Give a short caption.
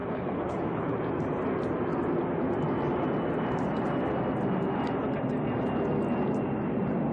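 Wind blowing across a phone's microphone, a loud steady noise that starts and stops suddenly.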